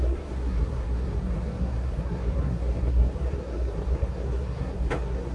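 Steady low rumble and hum inside a lift car while it runs, with one sharp click about four and a half seconds in.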